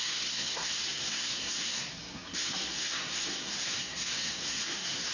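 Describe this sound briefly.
A knife trimming the side of a yellowfin tuna loin in quick scraping strokes, with a few light knocks on a plastic cutting board, over a steady hiss.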